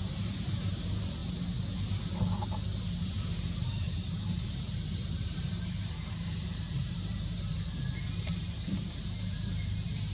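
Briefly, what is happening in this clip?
Outdoor ambience: a steady high-pitched drone and a low hum throughout.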